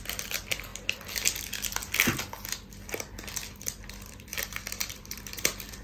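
Plastic chocolate-bar wrapper crinkling as it is pulled and peeled open by hand, in a run of irregular crackles.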